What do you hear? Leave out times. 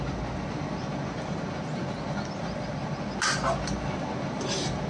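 A metal ladle clinking against the karahi as the cooked mutton curry is stirred.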